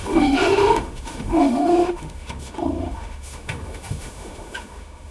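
A large pig grunting in four bursts while being forced into a truck, each fainter than the last, with a few light knocks.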